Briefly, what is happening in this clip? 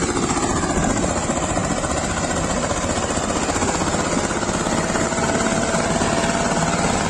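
VST Shakti 130 DI power tiller's single-cylinder diesel engine running steadily under load while its rotary tiller blades churn through dry, cloddy soil.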